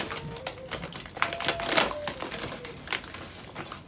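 Potato chip bag rustling and barbecue potato chips being crunched, a run of irregular sharp clicks and crackles.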